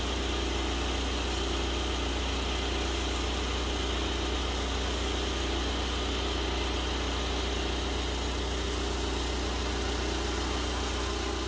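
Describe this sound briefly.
A pressure washer runs steadily, feeding a rotary surface cleaner that sprays across slate roof tiles: a constant engine-and-pump drone with water hiss.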